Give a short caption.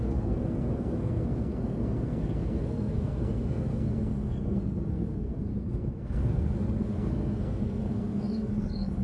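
Laverda M100 AL combine harvester running steadily under load while cutting wheat: a continuous engine drone mixed with the noise of the header and threshing machinery, heard from the open operator's platform.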